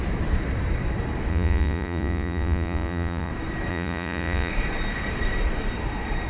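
Jet airliner's engines running, a steady rumble with a thin high whine on top.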